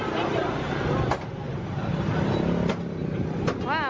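Street traffic noise: motor vehicles running past close by, with a low engine rumble swelling about two seconds in.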